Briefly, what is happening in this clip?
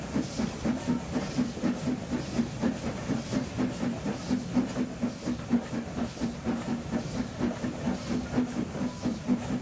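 Somerset & Dorset Joint Railway 7F 2-8-0 steam locomotive 53808 running downhill with a steady hiss of steam.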